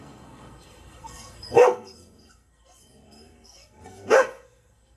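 A dog barking at monkeys: two single sharp barks, about two and a half seconds apart.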